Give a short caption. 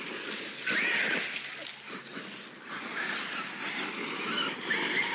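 Brushless Traxxas E-Revo RC monster truck running on a gravel driveway, its electric motor whining up and down as it accelerates and turns, tires churning and spraying gravel.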